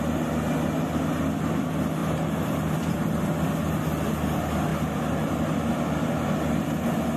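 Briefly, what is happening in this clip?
Yanmar rice combine harvester running steadily as it cuts rice, its engine and threshing machinery making a continuous mechanical drone.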